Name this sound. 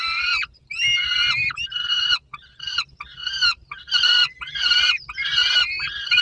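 peregrine falcon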